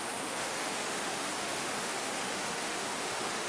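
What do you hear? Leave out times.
The Rhine Falls at close range: a large waterfall's white water pouring over rocks, a loud, steady rushing noise with no let-up.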